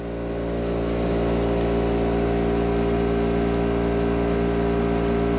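A steady engine drone with many stacked tones, growing louder over the first second or so and then holding level.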